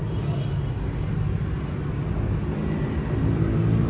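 A low, steady engine rumble like passing motor traffic, growing louder near the end.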